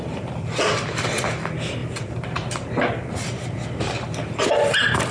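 Classroom room tone with a steady low hum, faint rustling and small movement sounds, and a short burst of a child's voice near the end.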